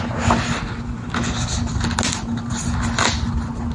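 A page of a hardcover picture book being turned by hand: a soft paper swish, then two sharp clicks about a second apart as the book is handled and held open.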